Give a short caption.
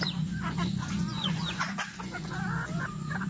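A flock of native chickens, hens and roosters, clucking and calling in many short, overlapping calls over a steady low hum.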